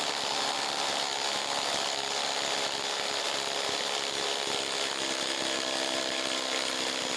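Ryobi HP impact driver running in reverse, hammering steadily as it backs a long lag screw out of a log.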